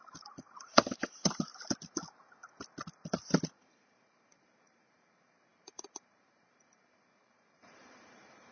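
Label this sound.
computer mouse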